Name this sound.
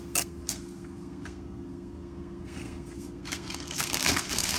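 jewelry handling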